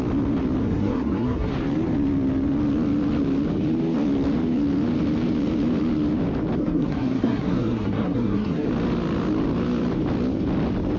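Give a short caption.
KTM 500 EXC single-cylinder four-stroke dirt bike engine running hard at racing speed, its pitch rising and falling with gear changes and throttle.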